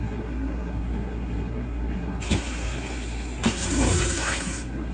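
Train-car toilet flushing in a stainless-steel bowl: a click with a short hiss, then about a second later another click and roughly a second of loud rushing water before it stops. It plays over the steady low rumble of the railcar.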